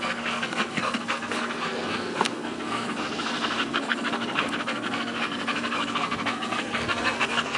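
Two bully-type dogs panting rapidly and steadily, mouths open and tongues out.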